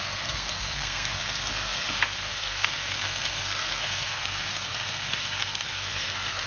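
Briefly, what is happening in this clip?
Raw chicken pieces sizzling steadily in hot oil with onions in a non-stick fry pan.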